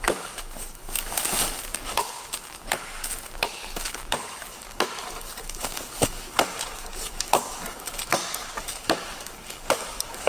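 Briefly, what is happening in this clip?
Gränsfors Bruks Small Forest Axe chopping into a felled log about 3½ inches across.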